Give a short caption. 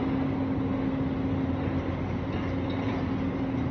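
Heavy demolition machinery running steadily: a constant low engine hum under an even mechanical noise.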